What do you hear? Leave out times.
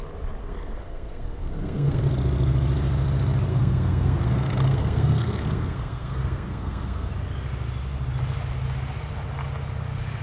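Piston engines of light propeller aircraft.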